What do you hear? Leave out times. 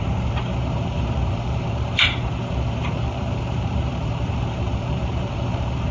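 Nail clippers snipping through long fingernails.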